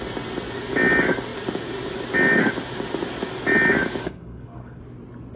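Three short bursts of EAS end-of-message data tones, a two-tone warble, from a Sangean NOAA weather radio's speaker over a steady hiss of static. The hiss cuts off about four seconds in as the broadcast ends, and a single sharp click follows near the end.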